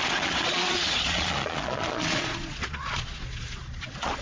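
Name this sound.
plastic sheet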